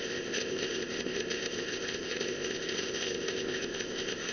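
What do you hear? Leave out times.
Stick-welding arc running over a steady hum.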